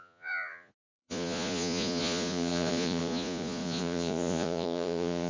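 Rural outdoor ambience: a steady background hiss with faint, scattered bird chirps, after a brief cut to silence about a second in.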